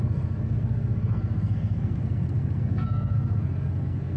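Boat engine idling with a steady low drone. Twice, a faint thin high tone sounds briefly over it, the second about three seconds in.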